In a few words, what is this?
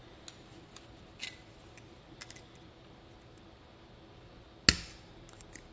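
pliers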